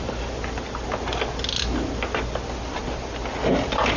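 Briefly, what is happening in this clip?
Ratchet wrench clicking as it tightens a car starter motor's mounting bolts, with scattered clanks of metal tools.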